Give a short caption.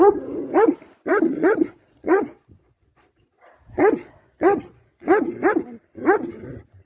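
Dogs barking over and over in runs of short barks.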